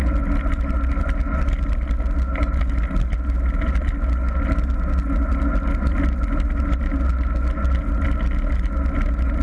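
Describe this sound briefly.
Wind buffeting a handlebar-mounted camera on a moving road bicycle: a loud, steady deep rumble with a constant hum above it.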